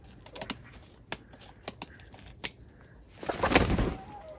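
Scissors snipping through a hen's primary flight feathers: a handful of faint, sharp snips spread over the first three seconds, then a brief louder rustling burst near the end.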